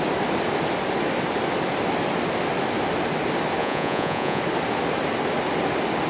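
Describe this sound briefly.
A steady rushing noise.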